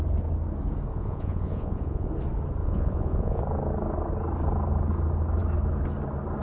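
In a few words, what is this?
traffic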